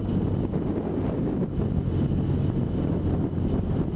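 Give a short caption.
Steady wind rumble buffeting the microphone of a motorcycle riding at road speed, over the steady drone of a Yamaha TDM 850's parallel-twin engine.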